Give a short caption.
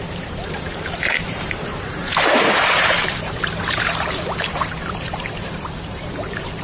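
Splashing as a fishing net goes into river water.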